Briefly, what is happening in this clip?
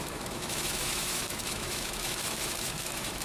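Heavy rain pattering on a car's windshield and roof, heard from inside the cabin, over the steady hiss of tyres on a wet road as the car drives.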